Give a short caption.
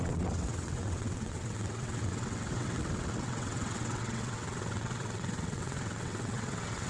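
Medical helicopter on the ground with its rotor turning at speed, a loud steady drone with a constant high whine above it.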